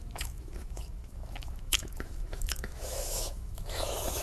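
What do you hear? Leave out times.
A person eating rice and curry by hand close to the microphone.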